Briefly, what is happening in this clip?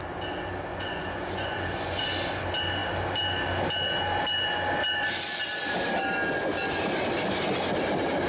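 Metro-North push-pull train passing close by. The Shoreliner coaches' wheels click over rail joints at an even beat.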